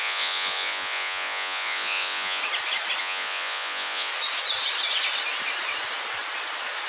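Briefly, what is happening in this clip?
Sparrows chirping.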